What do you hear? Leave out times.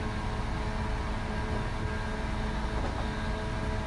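JR 117 series electric train running at a steady speed, its MT54D traction motors whining at an even pitch over a loud, low rumble of the wheels on the rails.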